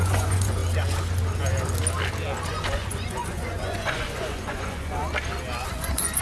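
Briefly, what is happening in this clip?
Low rumbling handling noise from a phone pressed against a Bernese mountain dog's long coat, the fur brushing over the microphone.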